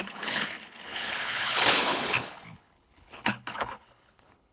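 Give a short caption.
Dry pig feed pellets poured into a plastic trough.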